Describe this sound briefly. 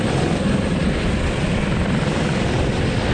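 Go-kart engine running at speed, heard close up from the kart itself, with a steady loud buzzing note that shifts a little as the kart goes through the corners.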